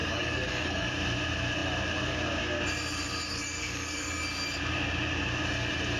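10-inch table saw running steadily while its blade crosscuts a wooden board. About three seconds in, a higher whine joins the motor hum for nearly two seconds as the blade goes through the wood.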